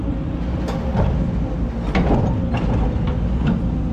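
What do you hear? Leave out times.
Kobelco hydraulic excavator working: the diesel engine runs steadily under load with a held hydraulic whine, while the steel bucket scrapes and knocks against hard black sand and stones several times.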